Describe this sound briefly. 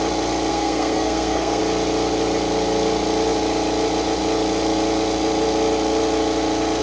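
GasGas-liveried KTM RC16 MotoGP bike's V4 engine running steadily on its warm-up, held at a constant idle with no revving.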